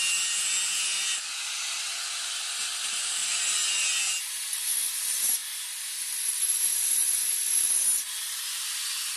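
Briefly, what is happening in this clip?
Steady abrasive rasp of a steel blade being worked down at a bench vise, in a few stretches that change abruptly.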